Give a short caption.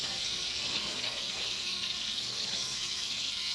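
Tuna steaks sizzling in hot oil in a frying pan, a steady hiss.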